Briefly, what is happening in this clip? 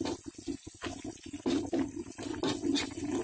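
Metal spatula stirring and scraping through soupy greens and tempe in an aluminium wok: irregular clinks and scrapes against the metal, with the broth sloshing.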